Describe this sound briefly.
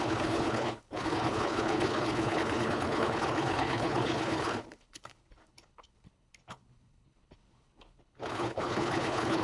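Domestic electric sewing machine stitching a seam through knit fabric, running in stops and starts.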